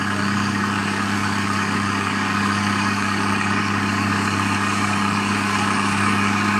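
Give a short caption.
Minneapolis-Moline G1000 four-wheel-drive tractor engine working hard at steady revs under load while pulling a sled, growing steadily louder as it comes closer.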